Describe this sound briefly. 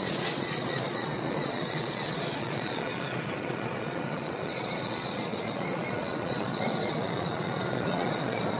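Outdoor ambience of insects chirping in a steady pulsing trill, with a few short bird chirps later on over a constant background wash.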